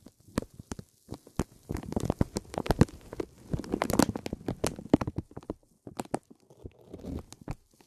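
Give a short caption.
Thin, stiff vinyl film crinkling as it is handled.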